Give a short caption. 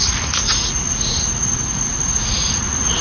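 Steady high-pitched trill of night insects.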